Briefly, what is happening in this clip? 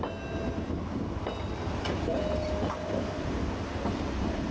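PCC streetcar's steel wheels squealing as it rounds a curve in the track.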